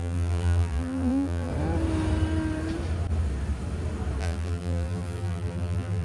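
Vehicle engines running in the street, with an auto-rickshaw pulling up, and a single sharp click about four and a half seconds in.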